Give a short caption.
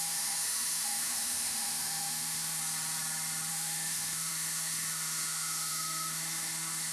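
Briggs & Stratton Vanguard V-twin engine of a truck-mounted ULV fogging machine running steadily at a constant speed while the machine sprays insecticide mist.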